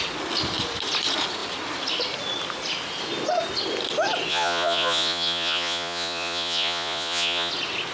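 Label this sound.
puppy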